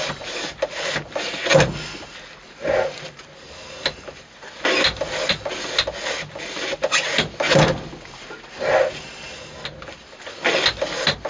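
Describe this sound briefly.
Thick natural-fibre rope being sliced through by a knife edge in a cutting-test rig: rapid rasping strokes as the blade saws into the fibres, each group ending in a louder crack as a slice comes off.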